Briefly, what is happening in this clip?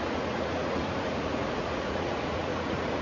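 Waterfall rushing steadily, an even wash of falling water.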